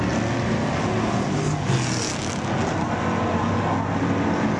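A pack of factory stock race cars running at speed, many engines together in a steady, loud drone.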